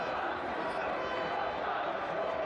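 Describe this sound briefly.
Large football stadium crowd, many voices shouting at once at a steady level.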